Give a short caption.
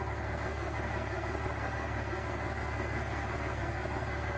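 Diesel pickup engine idling steadily through a freshly installed 8-inch straight exhaust stack, heard close to the stack.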